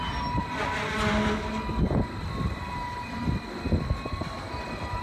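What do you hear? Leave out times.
Freight train of tank cars rolling past close by, the wheels clacking over the rail joints.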